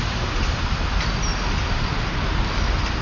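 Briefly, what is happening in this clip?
Steady city street traffic noise, a continuous low rumble of road vehicles.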